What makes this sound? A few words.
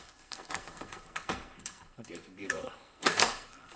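paintbrushes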